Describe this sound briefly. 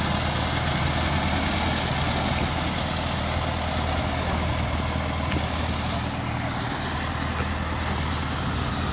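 Diesel engine of an ACE hydra mobile crane running as the crane drives slowly along.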